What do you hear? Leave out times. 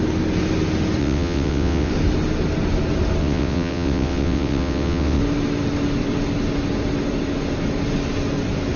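Mitsubishi Fuso Fighter truck's diesel engine and tyres on a wet road, heard from inside the cab while driving in rain: a steady drone with road and rain hiss.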